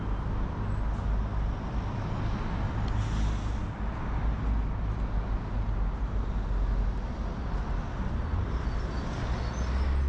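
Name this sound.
street traffic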